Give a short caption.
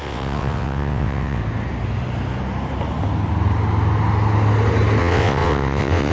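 Road traffic passing a roadside spot.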